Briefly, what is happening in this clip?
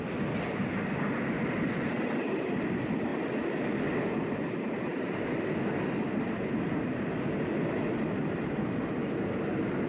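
New York City subway Q train entering the station.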